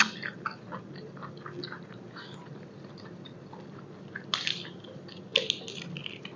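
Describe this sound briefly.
Close-miked chewing and biting of a tripe salad with raw vegetables: wet mouth clicks and crisp crunches.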